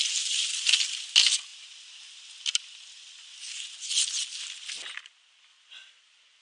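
Footsteps rustling through dry fallen leaves on grass in uneven bursts, with a few sharp clicks. The sound cuts off abruptly about five seconds in, leaving near silence.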